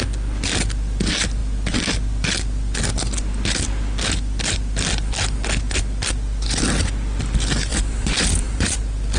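Close-miked ASMR trigger sounds: a string of short, irregular scrapes and crackles at about two a second, the loudest one near the end. A faint low hum runs underneath.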